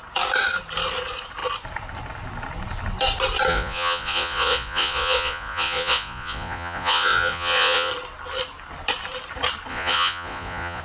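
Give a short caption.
Irregular clinks, knocks and scrapes of a spoon against a can and a square skillet as cream of chicken soup is emptied into the pan and the chicken pot pie filling is stirred.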